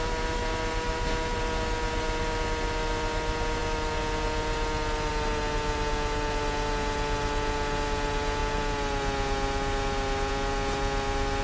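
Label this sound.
hum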